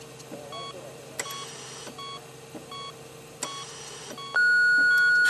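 Bedside hospital equipment beeping: soft, short beeps repeat over a faint steady hum. About four and a half seconds in comes a single long, louder beep lasting about a second, followed by a steady hiss.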